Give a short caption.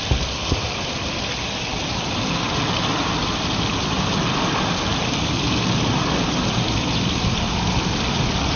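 Hands and a sponge scrubbing a wet, soapy acrylic painting to wash the silicone off, over a steady hiss of light rain.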